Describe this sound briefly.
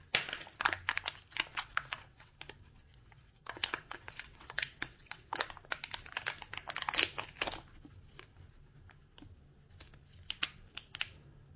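A Kinder Surprise egg being unwrapped by hand.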